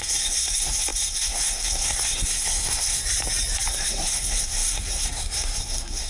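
An ice-fishing rod's reel being worked, giving scattered light clicks and ticks while a large lake trout is played through the hole, over a steady low rumble and hiss.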